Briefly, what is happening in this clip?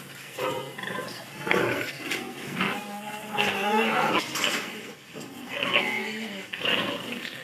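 A pen of piglets grunting, with many short overlapping calls one after another, some of them higher and bending in pitch.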